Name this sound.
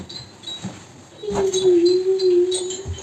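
voice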